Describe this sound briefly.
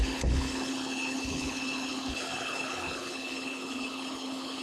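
Lubluelu robot vacuum cleaner running on carpet: a steady motor hum with a high whine.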